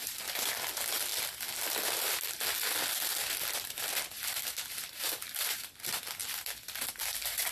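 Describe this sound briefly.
Thin plastic packaging of a diamond painting kit crinkling as it is handled and folded, in irregular rustles with a couple of short lulls.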